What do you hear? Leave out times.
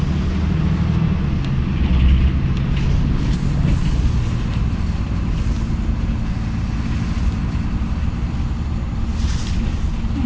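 Inside an Ikarus V127 city bus under way.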